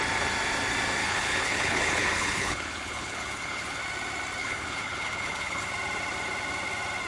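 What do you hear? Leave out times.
Suzuki V-Strom DL1000's V-twin engine running as the bike rides along, its pitch slowly rising and falling with the throttle.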